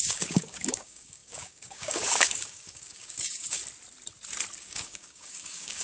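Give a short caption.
Footsteps through dry leaf litter and shallow muddy stream water: irregular rustling and sloshing steps.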